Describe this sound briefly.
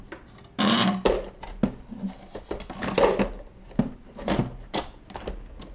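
Handling noises at a desk as a table lamp is grabbed, shifted and set down: scattered knocks and clicks with a few short scraping, rubbing bursts.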